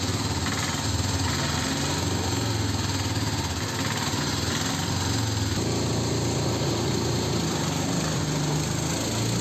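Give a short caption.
A small engine running steadily throughout, its pitch stepping up and down now and then.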